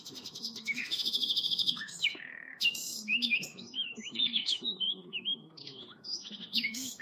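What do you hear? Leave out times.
Common nightingale singing.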